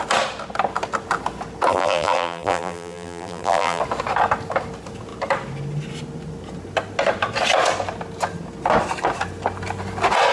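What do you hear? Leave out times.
Hard plastic toy parts clacking and knocking as a small dragon boat is handled and slid into the hull of a plastic toy pirate ship: a string of irregular clicks and knocks.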